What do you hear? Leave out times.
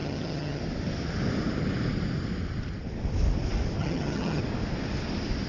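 Heavy surf breaking and washing up a sandy beach, with wind buffeting the microphone on and off.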